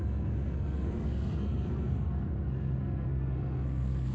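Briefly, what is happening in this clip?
Engine drone and tyre noise heard from inside a vehicle's cab cruising at highway speed, steady and low.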